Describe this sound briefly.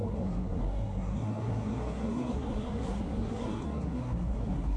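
Small cargo truck's engine heard from inside the cab while driving, with a steady low rumble of the road under it. The engine's pitch rises and falls a few times early in the stretch.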